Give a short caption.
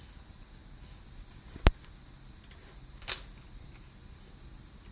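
Sharp single clicks at irregular times over a faint low hum.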